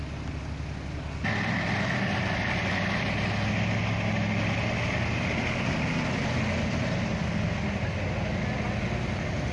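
Dump truck's diesel engine running steadily as the truck drives slowly over soft, rutted dirt. The engine sound gets suddenly louder and harsher about one and a half seconds in, then holds steady.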